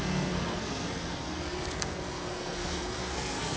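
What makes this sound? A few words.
road traffic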